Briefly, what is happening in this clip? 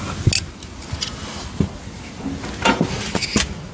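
A pleated cabin air filter with its plastic frame being handled: a few sharp clicks and light rustling.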